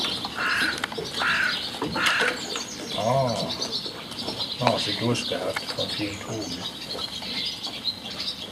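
Birds chirping in the background, short high calls scattered throughout, with faint low voices now and then.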